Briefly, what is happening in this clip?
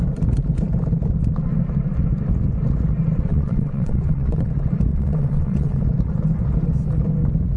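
Riding noise from a handlebar-mounted camera on a trail: a steady low rumble with frequent small clicks and rattles as the handlebars bounce over the rough ground.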